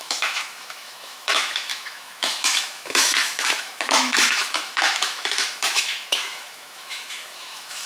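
A metal fork scraping and tapping inside a plastic food container as food is emptied out onto a plate: a run of short clicks and scrapes, thickest around the middle and thinning out near the end.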